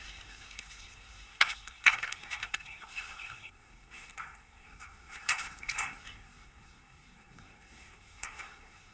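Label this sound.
water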